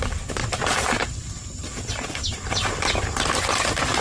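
A plastic instant-noodle wrapper crinkling and rustling as it is handled and torn open by hand, in quick crackly bunches around the first second and again near the end.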